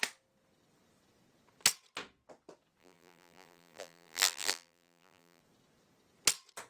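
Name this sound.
toy blaster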